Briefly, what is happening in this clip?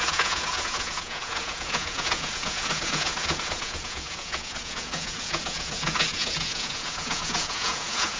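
Green scouring pad scrubbing a yellow paste finish into flat sycamore panels: a steady, rapid scratchy rubbing made of many short strokes.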